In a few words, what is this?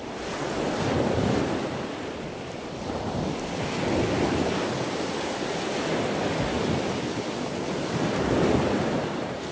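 wind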